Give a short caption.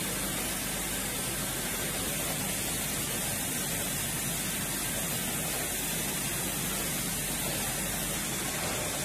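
Steady hiss of water spraying, mixed with the running machinery of a rotary PET bottle rinsing and filling machine.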